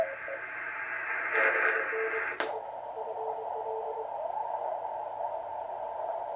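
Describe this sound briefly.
Heathkit SB-301 receiver playing Morse code (CW) signals through its narrow CW filter.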